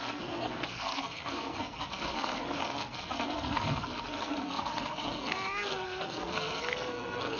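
A small child's bicycle rolling over concrete: a steady rattly rumble of the wheels and bike. A faint voice comes in about five and a half seconds in.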